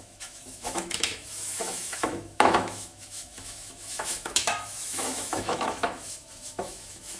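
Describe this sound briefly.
Long thin wooden rolling pin (oklava) rolling and rubbing over a large wooden pastry board as yufka dough is rolled out thin with starch, in irregular strokes with a few louder wooden knocks.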